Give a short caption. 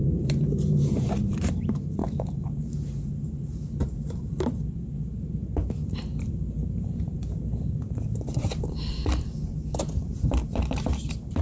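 Paper cut-out puppets being handled against a cardboard box: scattered clicks and rustles.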